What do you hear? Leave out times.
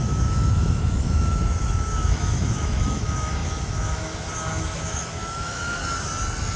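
Parkzone Typhoon 2 3D radio-controlled plane flying aerobatics overhead, its motor and propeller giving a steady high whine that wavers and glides in pitch as it manoeuvres.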